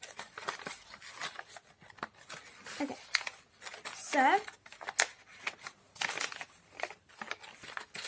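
Glossy magazine paper crinkling and rustling in irregular small crackles as hands open out and shape a folded origami paper boat.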